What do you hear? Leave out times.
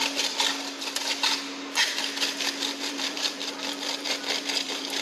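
Flat strike-off plate scraped back and forth in a sawing motion across the rim of a concrete-filled metal unit weight measure, striking off the surplus fresh concrete.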